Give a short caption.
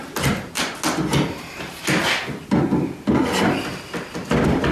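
Irregular wooden knocks, taps and rattles from an interior door's jamb being fitted and tapped into its rough opening.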